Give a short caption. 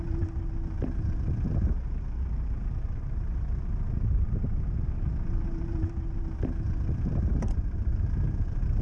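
Steady low rumble of vehicle noise.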